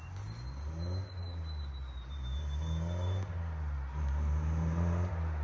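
A 9th-generation Honda Civic Si with a catless downpipe, its 2.4-litre four-cylinder pulling hard in fourth gear toward the listener. The low exhaust note rises in pitch and grows steadily louder as the car closes in.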